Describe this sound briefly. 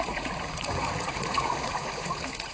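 Underwater sound of a scuba diver's exhaled bubbles rushing and gurgling, swelling and ebbing irregularly, heard muffled through a camera's waterproof housing.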